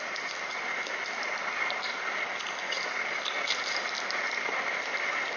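Chewing and sucking in strands of spicy cheese instant noodles, with scattered faint wet mouth clicks. Underneath is a steady hiss and a thin high whine from the camera's built-in microphone.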